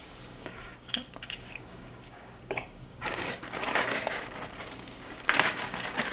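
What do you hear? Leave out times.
Clear plastic bags crinkling and rustling as hands dig through the game's white plastic building pieces, with a few light clicks.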